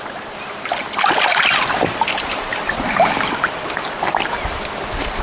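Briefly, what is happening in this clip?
Splashing in shallow river water as a hooked Arctic grayling is landed by hand, with a cluster of splashes early on and lighter ones after, over the faint steady run of the river.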